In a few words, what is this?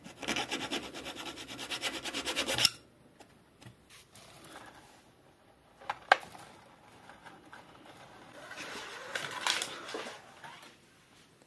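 file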